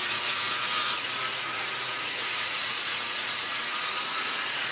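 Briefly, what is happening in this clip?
Electric angle grinder grinding the face of a steel slab. The motor's pitch sags and recovers as the disc is pressed in.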